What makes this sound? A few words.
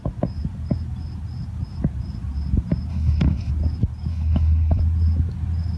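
cricket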